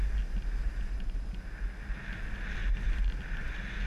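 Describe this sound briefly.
Skis hissing and scraping over packed snow during a downhill run, swelling several times as the skier turns, over a steady low rumble of wind on the action camera's microphone.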